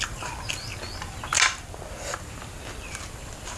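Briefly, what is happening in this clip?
Close-miked eating: quiet chewing and mouth sounds of someone eating nasi lemak by hand, with a few sharp clicks.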